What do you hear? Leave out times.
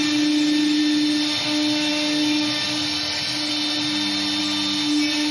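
CNC router spindle running at speed while its bit routes grooves into a wooden door panel: a steady, loud whine with the hiss of the bit cutting.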